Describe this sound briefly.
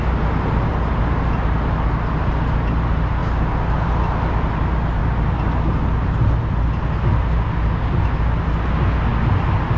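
Steady low rumble of road traffic and idling engines, heard from a car stopped in a queue at a red light.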